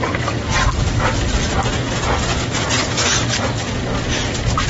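A dog panting, with soft irregular steps of paws in snow.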